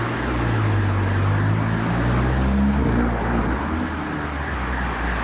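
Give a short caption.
Diesel engine of a Volvo FL fire engine running and revving as the appliance pulls away.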